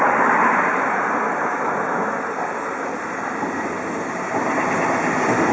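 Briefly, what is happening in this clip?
Freight train hauled by a JR Freight EF210 electric locomotive approaching and passing close by at speed, the rumble growing louder.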